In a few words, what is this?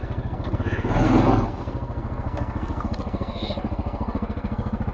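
ATV engine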